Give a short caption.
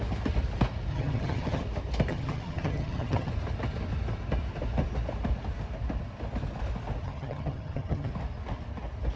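Passenger coaches of an excursion train rolling past.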